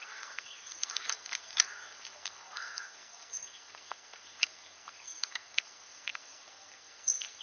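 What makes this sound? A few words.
eating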